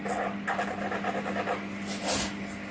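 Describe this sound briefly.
Paint marker tip rubbing over paper while colouring in, in faint scratchy strokes.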